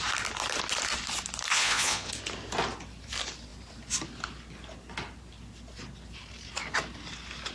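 Foil wrapper of a Pokémon Shining Fates booster pack being torn and crinkled by hand, dense crackling for about two seconds. After that come a few soft clicks of the trading cards being handled.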